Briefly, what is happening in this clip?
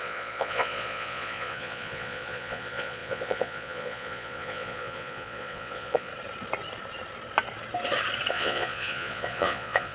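Cauliflower and spices sizzling in masala in a clay pot while a spatula stirs, scraping and knocking against the earthenware in many short clicks.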